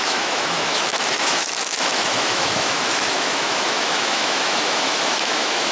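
A brief burst of crackling rustle, about a second in, as a game bag of elk meat is handled on a horse's pack saddle, over a steady hiss.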